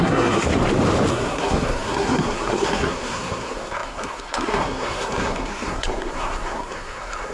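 Fading boom of a shotgun shot, then a steady rushing hiss of wind on the microphone, with two sharp clicks around the middle.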